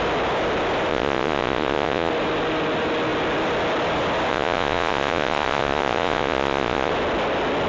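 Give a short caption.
Model airplane in flight heard through its wing-mounted camera's microphone.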